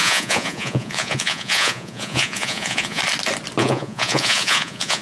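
A thin LDPE plastic blind bag crinkling and crackling in the hands as it is taken out of a small plastic toy basket and opened, with many irregular sharp crackles.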